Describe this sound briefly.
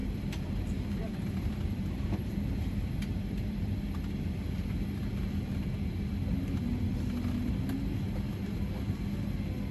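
Cabin noise in the aft cabin of a Boeing 757-300 taxiing: a steady low rumble from the engines at taxi power, with a constant hum.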